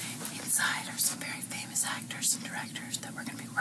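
Whispered speech in short hissy bursts over a steady low hum of room or recorder noise.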